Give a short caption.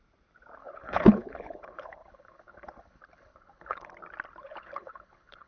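Water sloshing and splashing against a waterproof action camera held at the surface of a pool, muffled by its housing.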